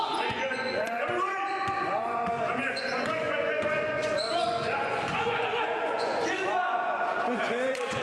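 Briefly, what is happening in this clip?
Live basketball game sound in a gym hall: the ball bouncing on the court, sneakers squeaking and players' voices calling out, all echoing in the large room.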